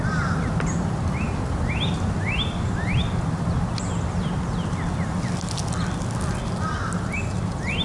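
Bird calls: a run of four or five quick rising chirps, heard twice, each time after a short warbling note, over a steady low rumble.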